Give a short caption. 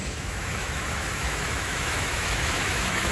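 Fountain jets splashing into a pool, a steady rushing of water that grows louder.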